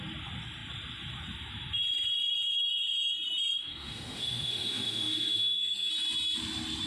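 A high, steady alarm-like tone starts about one and a half seconds in, breaks off briefly near the middle and comes back, over a low rumble of street traffic.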